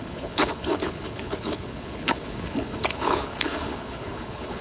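Close-up eating sounds of a person eating canned fermented herring (surströmming) off a fork: wet mouth smacks and chewing, with several sharp clicks and a short noisy stretch about three seconds in.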